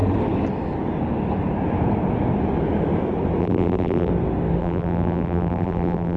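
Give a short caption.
Busy city street traffic: motor scooters and cars passing close by, with a street sweeper truck's engine running among them.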